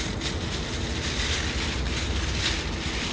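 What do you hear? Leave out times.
Aluminium foil rustling and crinkling as hands fold and crimp it around a whole fish, over a steady low rumble.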